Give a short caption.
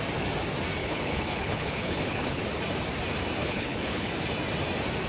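Steady, even rush of a curtain waterfall, with water pouring straight out of a stone cliff face.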